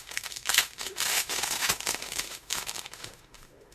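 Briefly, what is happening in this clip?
Foil trading-card pack wrapper crinkling while a stack of cards is handled and flipped through: runs of quick crackles and rustles broken by a couple of short pauses.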